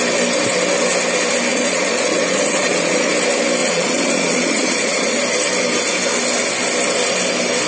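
Steady whirring of an electric motor running nonstop, a constant low hum under an even hiss.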